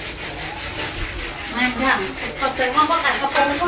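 Plastic spatula scraping and stirring rice in a pan in repeated strokes. A voice talks over it in the second half.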